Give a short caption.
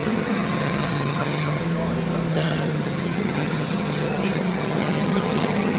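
Engines of several banger racing cars running and revving as they race round the oval, their pitch rising and falling as they lap.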